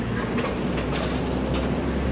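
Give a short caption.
Steady low rumble of street traffic, with scattered small knocks.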